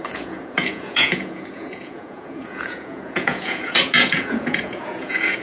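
Metal spoon and fork scraping and clinking against a plate, in short clusters of clicks, as the last of the noodles are gathered up.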